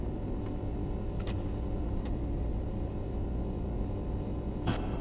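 A steady low rumble of background noise, with a few light clicks and taps as a plastic wall switch and its wires are handled. The clearest click comes about four and a half seconds in.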